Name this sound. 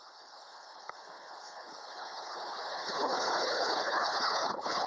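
freight train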